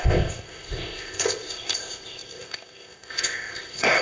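Half a lemon squeezed by hand over a steel mixer jar of green chillies and mint leaves: soft squishing and rustling, with a sharp click about four seconds in.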